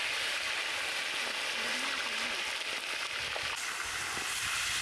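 Large batch of tilapia pieces deep-frying in a wide shallow pan of hot oil: a loud, steady sizzle.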